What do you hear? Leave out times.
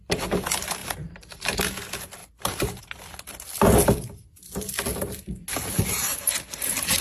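Wrapped string cheese sticks and yogurt tubes being dropped and packed into clear plastic fridge bins: irregular knocks and thunks against the plastic, with the wrappers crinkling in between.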